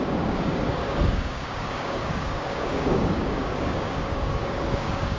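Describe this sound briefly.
Gusty wind buffeting the microphone over the wash of ocean swells past a moving cruise ship, with a faint steady hum underneath.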